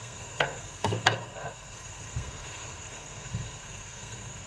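Wooden spatula knocking against a stainless steel skillet as soaked rice noodles are worked into the sauce: a few sharp knocks in the first second and a half, then fainter ones spaced apart, over a steady faint sizzle from the pan.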